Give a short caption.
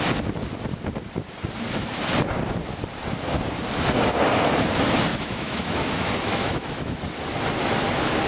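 Hurricane winds and rain blowing in strong gusts, with wind buffeting the microphone. The level swells and drops with each gust.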